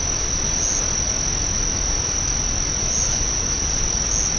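Night insect chorus of crickets trilling in one continuous high-pitched tone, with a few slight swells.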